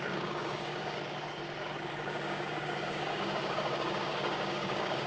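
Food processor running steadily, its motor humming evenly as it purées a thick edamame hummus.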